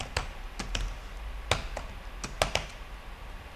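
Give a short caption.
Typing on a computer keyboard: irregular key clicks coming in quick runs with short gaps between.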